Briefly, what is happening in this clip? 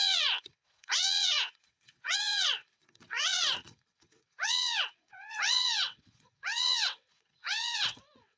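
Orphaned newborn kitten mewing over and over.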